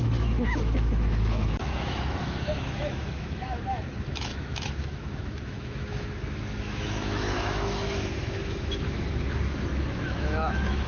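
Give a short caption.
Road traffic of motor scooters and cars passing close by.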